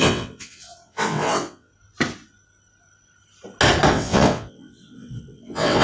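Stainless steel pots and lids being handled on a gas stove: a lid set on a pot, then a pot scraped and set down on the burner grate, in about five short scraping and clattering noises, the loudest a little past the middle.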